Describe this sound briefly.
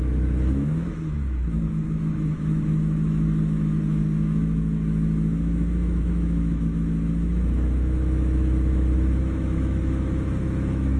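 Carburetted Alfa Romeo engine idling, heard from the driver's seat.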